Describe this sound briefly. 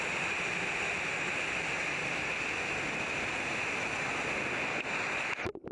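Mountain waterfall rushing steadily and loudly over rock.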